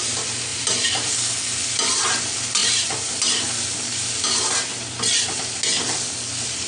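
Metal spatula stirring and scraping boiled potato chunks through onion-tomato masala in a kadhai, in uneven strokes about once a second, over a steady sizzle of frying.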